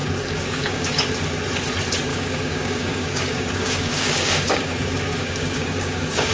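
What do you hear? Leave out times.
Breaded cutlets deep-frying in hot oil in an iron pan.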